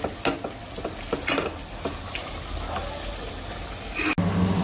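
Wooden spatula stirring and scraping flaked shark and onions frying in a steel kadai, with a soft sizzle and a few short scrapes against the pan. About four seconds in, the sound cuts abruptly to a steady low hum.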